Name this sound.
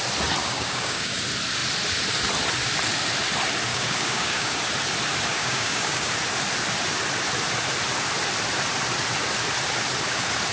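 stream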